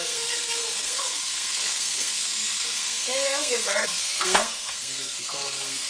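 Chicken frying in a skillet of hot oil, a steady sizzle, with a brief indistinct voice and a sharp knock about four and a half seconds in.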